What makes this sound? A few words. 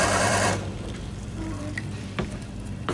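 filling machine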